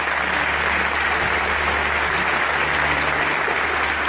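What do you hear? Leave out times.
Audience applauding.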